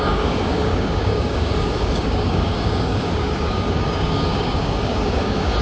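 Steady jet-engine roar from airliners: a Boeing 747 at takeoff power on its takeoff roll and a twin-engine airliner taxiing close by, with a deep rumble and a faint steady whine on top.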